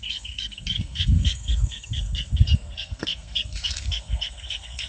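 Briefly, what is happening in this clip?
Hands and feet working in shallow mud and water, giving irregular low sloshing thumps, over a steady, fast, high-pitched chirring chorus of animals in the field.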